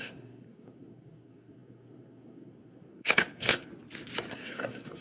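Handling noises: a brief paper rustle from a booklet page at the start, then near quiet, then about three seconds in two sharp crinkly sounds followed by lighter rustling as hands handle an open leather zip wallet.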